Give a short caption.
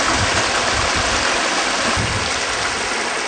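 Shallow mountain stream flowing steadily.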